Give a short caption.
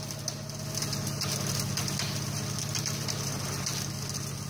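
New Holland TCE 50 tractor's diesel engine running steadily at working revs while driving an Agricom flail mulcher through weeds, with scattered sharp ticks over the hum.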